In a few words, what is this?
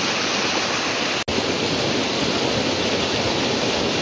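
waterfall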